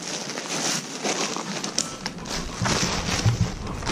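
Plastic bags and packaging crinkling and rustling as parts are handled, in a string of short crackly bursts, with a dull thump about three seconds in.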